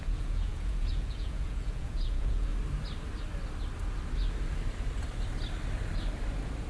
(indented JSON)
{
  "title": "refrath, siebenmorgen, altglascontainer",
  "description": "soundmap refrath/ nrw\nungeleerte altglascontainer an der strasse, mittags, passantenbeschwerden und neue flaschen\nproject: social ambiences/ listen to the people - in & outdoor nearfield recordings",
  "latitude": "50.96",
  "longitude": "7.11",
  "altitude": "75",
  "timezone": "GMT+1"
}